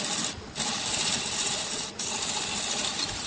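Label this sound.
wood lathe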